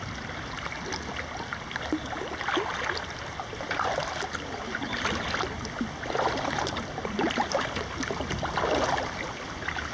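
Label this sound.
kayak paddle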